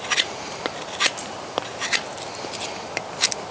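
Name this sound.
wood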